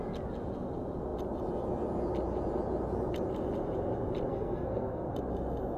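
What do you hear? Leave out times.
Steady low rushing outdoor background noise, with a few faint clicks.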